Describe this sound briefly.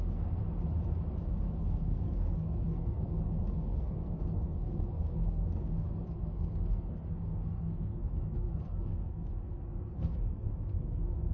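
Car driving along at a steady speed, heard from inside the cabin: a steady low rumble of engine and tyres on a wet road.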